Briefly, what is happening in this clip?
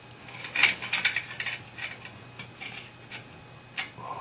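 Hand tools and hardware being handled, with irregular runs of clicks, clinks and clatter and quieter gaps between them.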